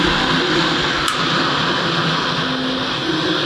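Benchtop soldering fume extractor's fan running steadily, an even rush of air with a faint low hum. A single light click about a second in.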